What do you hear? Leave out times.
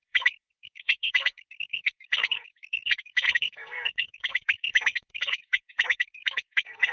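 Common quail calling.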